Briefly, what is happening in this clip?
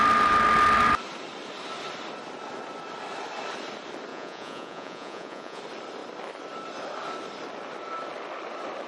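Mil Mi-26 heavy-lift helicopter.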